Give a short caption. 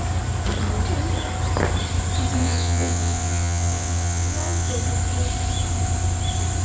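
Steady high-pitched insect chorus over a low background hum.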